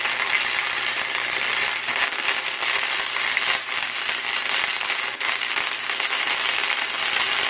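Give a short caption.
Wire-feed arc welder laying weld beads on the cracked sheet-steel horn of a Thunderbolt 1003 siren, a steady loud crackle of the arc.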